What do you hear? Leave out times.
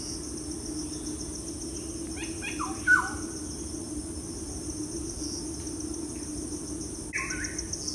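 Crickets trilling steadily in a fast-pulsing high buzz.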